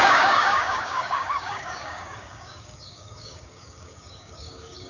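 Crickets and other insects trilling steadily in a high, thin band. At the very start, a louder rustling burst fades away over about two seconds.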